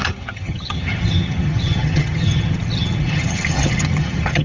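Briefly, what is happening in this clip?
Bags and luggage being loaded into a car's trunk: a run of sharp clicks and knocks with metallic jingling from buckles and straps.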